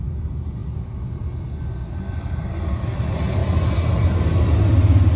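Diesel freight locomotives passing close by: the engine rumble of a new BNSF Tier 4 locomotive builds and is loudest about four and a half seconds in as it and the following Norfolk Southern SD60E go past, with wheel and rail noise over it.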